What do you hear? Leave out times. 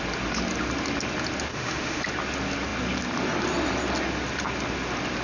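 Small mother dog licking and nibbling at her newborn puppy.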